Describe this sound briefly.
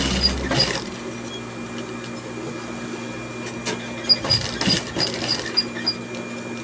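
Industrial sewing machine stitching a velcro strip onto fabric in several short runs.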